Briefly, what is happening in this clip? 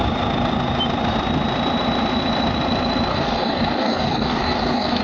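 Diesel engine of a Soviet ChTZ T-130/T-170-series crawler bulldozer running steadily as the machine works, pushing soil with its blade. A thin high whine drifts slowly up and down in pitch over the engine.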